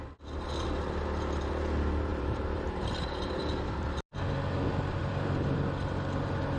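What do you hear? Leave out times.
Motorcycle running steadily while being ridden, with its engine rumble mixed with wind and road noise, in several segments broken by brief sudden gaps.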